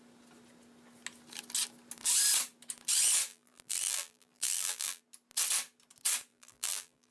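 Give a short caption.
Steel camshaft retainer plate and its bolts being handled and started on a 5.3 LS engine block, with light metallic clicks and clinks.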